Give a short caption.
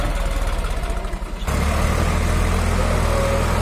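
New Holland 3600-2 tractor's diesel engine working hard under load as it drags a loaded soil trolley up a steep bank, its revs rising and falling.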